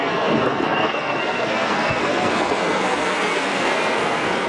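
Airplane passing low overhead: a loud, steady roar with a faint high whine falling slowly in pitch.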